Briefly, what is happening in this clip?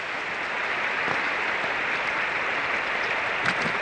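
Steady rush of a clear river running over a gravel bed, with a few faint clicks.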